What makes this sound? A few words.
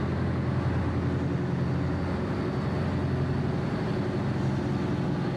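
truck engine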